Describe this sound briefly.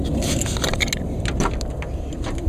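Handling noise from a hand-held camera.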